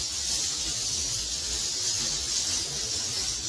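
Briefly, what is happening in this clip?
Dense, steady high-pitched twittering of many swiftlet calls, with an uneven low rumble underneath.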